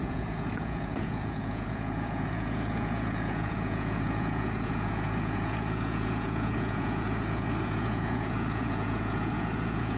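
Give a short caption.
A farm tractor's engine running steadily while it drags a land leveler with a roller across dry, dusty soil. The sound briefly swells.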